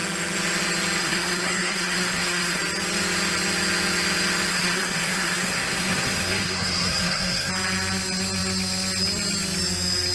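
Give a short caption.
Quadcopter's electric motors and propellers whining steadily, as heard from the camera mounted on the drone.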